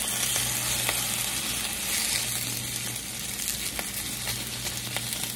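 Thinly sliced potatoes sizzling steadily in hot olive oil in a cast-iron skillet as they brown, with a few light clicks and scrapes of a metal fork turning them. The sizzle cuts off sharply near the end.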